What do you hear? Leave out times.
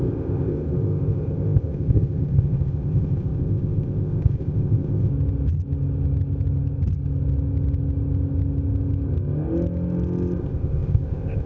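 Ferrari 458 Italia's naturally aspirated V8, heard from inside the cabin while driving on the highway: a steady engine note over road noise.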